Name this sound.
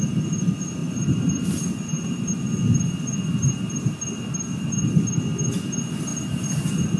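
thunder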